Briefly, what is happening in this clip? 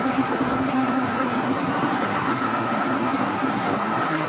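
Santiago Metro NS16 train heard from inside the driver's cab, running between stations: a steady rolling noise with electric traction-motor whines that fall slowly in pitch as the train slows.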